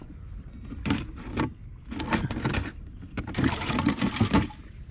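A plastic bucket with a snap-on lid being handled, with rattling and knocking in several short bursts and a longer, louder run about three and a half seconds in.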